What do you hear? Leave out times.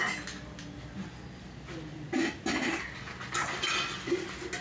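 Brass puja vessels clinking and ringing in several short clatters.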